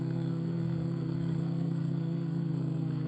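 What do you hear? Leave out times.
Multicopter's brushless electric motors and propellers, heard from a camera mounted on its frame: a loud, steady buzzing hum.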